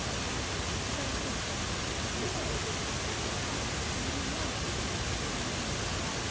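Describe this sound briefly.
Garden waterfall: a wide curtain of water falling over a rock ledge into a pond, a steady, even rush of water with no change throughout.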